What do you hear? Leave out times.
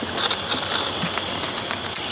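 Insects chirping in a steady, evenly pulsing high trill, with scattered light clicks and knocks of objects being handled.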